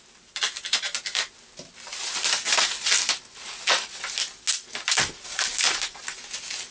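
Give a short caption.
Clear plastic packaging crinkling and rustling in quick, irregular crackles as it is pulled off a wrapped RC jet elevator.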